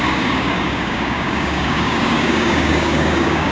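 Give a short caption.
Street traffic noise.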